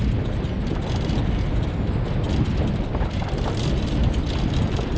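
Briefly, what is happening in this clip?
Wheels of a dog-drawn rig rolling over a dirt and gravel track behind a team of Siberian huskies: a steady, loud rumble with constant small crunches and rattles.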